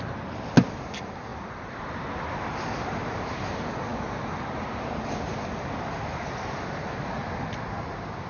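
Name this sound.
car door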